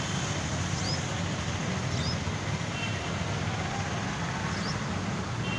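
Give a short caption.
Steady low rumble of outdoor vehicle traffic.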